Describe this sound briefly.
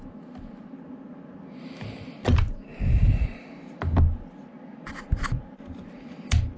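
Scattered light clicks and clinks of hand tools and small metal and plastic parts as the carburetor and throttle linkage are worked off a Poulan 2150 chainsaw.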